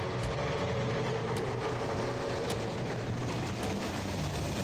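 Narrow-gauge diesel locomotive engine running with a steady low drone as the locomotive draws its passenger wagons slowly alongside a station platform.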